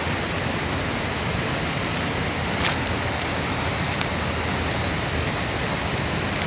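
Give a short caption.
Heavy rain falling steadily on wet asphalt pavement, drops splashing on the soaked surface.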